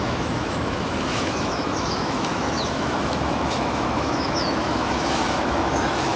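Steady outdoor background noise, an even rushing hum, with a few short high chirps that fall in pitch and a few faint clicks scattered through it.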